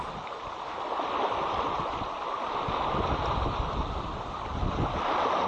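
Small river waves lapping and splashing against a rocky shoreline in a steady wash, with wind buffeting the microphone.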